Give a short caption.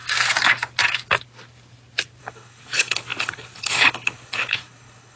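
Clear stamp and plastic packaging being handled: a clear stamp peeled from its plastic backing sheet and pressed onto an acrylic block. Plastic crinkles and rustles, with sharp clicks and taps as the block and packets are set down on the cutting mat.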